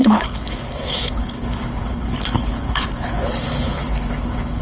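A spoon clinking and scraping on a dinner plate during a meal: a few sharp clicks about a second apart, with soft eating noises between them over a low steady hum.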